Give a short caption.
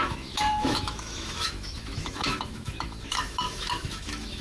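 Sharp metal clicks and clinks from a front disc brake caliper and its brake pads being handled and fitted, coming in clusters, a few clinks ringing briefly.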